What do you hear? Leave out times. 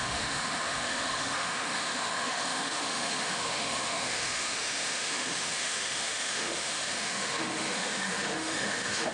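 Steam locomotive No. 34059, a rebuilt Southern Railway Battle of Britain class 4-6-2, hissing steadily as it vents steam at a standstill.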